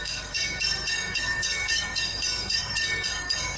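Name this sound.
train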